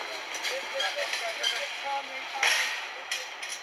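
Muffled, indistinct voices of people on the move over a steady hiss, with a sharp clack about two and a half seconds in and a smaller one shortly after.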